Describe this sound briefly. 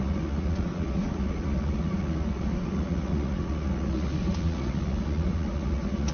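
Steady low rumble and hum, with a few short clicks or crackles.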